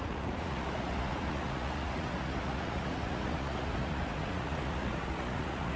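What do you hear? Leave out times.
Shallow river rushing in whitewater rapids over flat rock slabs: a loud, steady rush of water.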